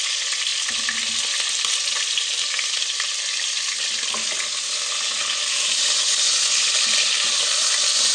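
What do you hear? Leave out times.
Chicken pieces and chopped garlic frying in hot oil in a pot.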